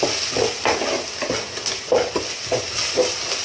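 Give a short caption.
A wooden spatula stirring and scraping sautéed onions and spices in a non-stick kadai, over a light steady sizzle of oil.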